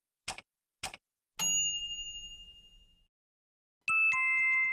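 Three short ticks about half a second apart, then a bell-like ding that rings out for over a second. Near the end come two chime strikes in quick succession, lower in pitch, ringing with a slight flutter.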